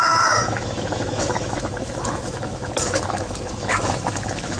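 Pot of vegetable and chicken soup bubbling steadily at a simmer, with a few light clicks and splashes, one as a hand reaches into the pot near the end. A loud, brief pitched call opens it and is over within about half a second.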